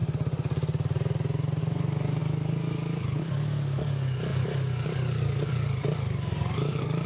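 Motorcycle engine running while riding, an even rapid pulsing of its firing that turns uneven about three seconds in.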